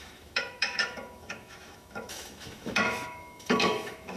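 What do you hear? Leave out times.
Metal clinks and knocks of tools and parts being handled in an engine bay: a run of sharp strikes, several with a short metallic ring.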